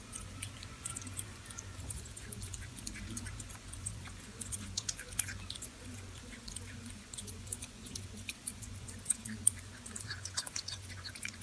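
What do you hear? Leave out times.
A kitten chewing and biting raw minced meat: faint, irregular small clicks of eating, over a low steady hum.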